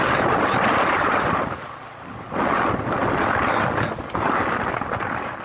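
Wind rushing over the microphone of a moving motorcycle, a loud steady rush of noise that drops away for about a second near the middle and fades out at the end.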